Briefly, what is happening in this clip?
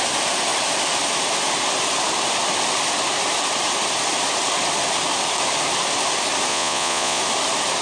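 A steady, even rushing noise, like water pouring or static hiss.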